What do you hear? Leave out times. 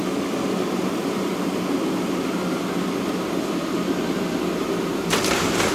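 Jet airliner cabin noise.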